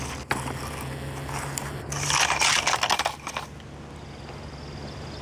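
Dry dirt and clods crunching and scraping, loudest in a crackly burst of a little over a second about halfway through, after a single click near the start.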